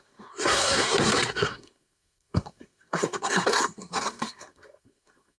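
Cardboard box and packing being handled during an unboxing: two spells of rustling and scraping, each a second or so long, with a short knock between them.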